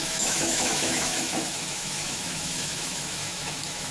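Sliced onions and tomatoes sizzling in hot oil in a metal kadai as a spatula turns them: a steady frying hiss, while the tomatoes are cooked down until soft.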